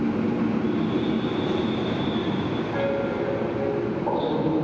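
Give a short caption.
Czech electric locomotive running past at close range on station tracks.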